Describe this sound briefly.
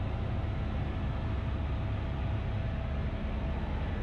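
Helicopter in flight, heard from on board.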